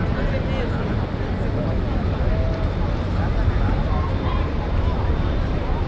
"Monday at Piazza Vittorio with Frecce Tricolori passage in the time of COVID19" soundscape
Chapter LXXXVII of Ascolto il tuo cuore, città. I listen to your heart, city
Monday, May 25th 2020. Piazza Vittorio Veneto, Turin, with Frecce Tricolori aerobatic aerial patrol seventy-six days after (but day twenty-two of Phase II and day nine of Phase IIB and day three of Phase IIC) of emergency disposition due to the epidemic of COVID19.
Start at 2:58 p.m. end at 3:28 p.m. duration of recording 30’’00”
Coordinates: lat. 45.06405, lon. 7.69656
25 May, ~15:00